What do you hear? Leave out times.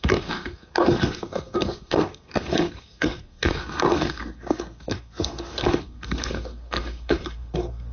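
Lace bobbins clicking and clattering against one another as pairs are crossed and twisted in cloth stitch.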